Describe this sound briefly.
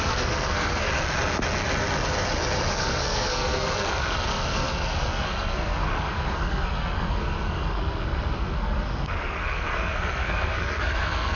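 WPL B16 scale RC truck's small electric motor and gearbox whining steadily, the pitch wavering slightly as it hauls a heavily loaded trailer over grass.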